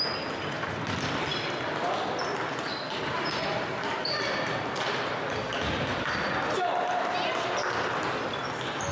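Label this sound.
table tennis ball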